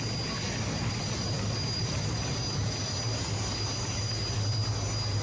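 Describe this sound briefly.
Military helicopter hovering low overhead, a steady high turbine whine over a low rotor drone.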